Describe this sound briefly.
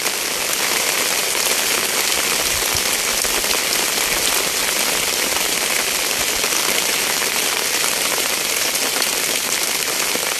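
Steady rain falling on a surface: an even hiss of many drops that does not let up.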